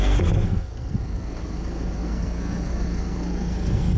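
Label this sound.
car engine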